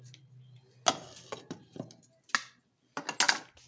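Kitchen clatter: several sharp knocks and clinks of metal pots and a lid on a gas stove, over a low steady hum in the first second.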